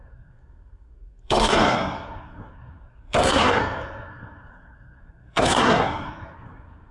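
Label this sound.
rifle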